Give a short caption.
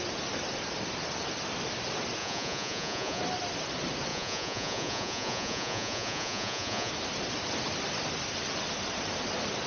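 Ashgill Force waterfall.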